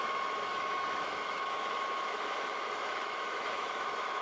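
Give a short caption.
Metal lathe running while turning down the outside of a cast brass part.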